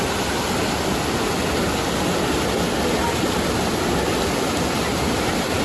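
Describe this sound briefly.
Steady rush of a rocky stream and small waterfall cascading into a pool.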